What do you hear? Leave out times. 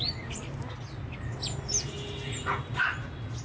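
Caged blue-winged minlas giving a steady run of short, high chirps and twittering calls, over a steady low hum.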